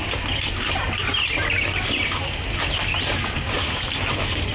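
Eating at the table: chopsticks clicking against bowls and the pot, with chewing, in a run of short irregular clicks. Birds chirp now and then in the background.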